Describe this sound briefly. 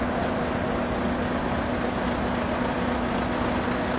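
Heavy crane truck's diesel engine running steadily.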